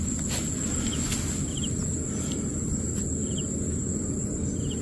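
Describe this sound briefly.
Outdoor insect sound: a steady, high-pitched, cricket-like trill, with a few short soft chirps scattered through it and a low rumble of outdoor noise underneath.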